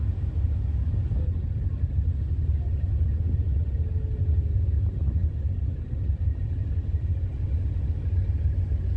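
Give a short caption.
Steady low rumble of a passenger boat's engine, heard from on deck while under way.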